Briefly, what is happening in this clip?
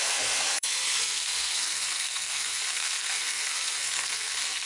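Pork pieces sizzling on a round slotted Korean barbecue grill plate: a steady hiss with small crackles and pops.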